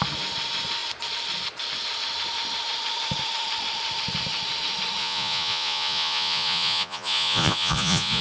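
N-scale Northern Pacific W3 Mikado steam locomotive running on a DCC sound decoder: a steady steam hiss with a thin steady whine from its small speaker. The sound cuts out for an instant a couple of times about a second in, and several times in the last two seconds.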